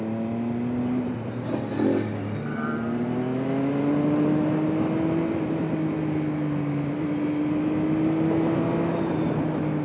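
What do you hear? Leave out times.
Motorcycle engine heard on board while riding. The revs climb and fall several times as the bike accelerates and eases off, over steady wind and road rush.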